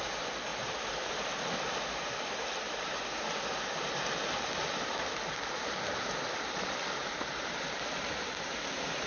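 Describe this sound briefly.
Shallow river flowing steadily: an even rush and ripple of water.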